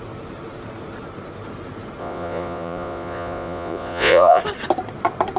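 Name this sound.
laughter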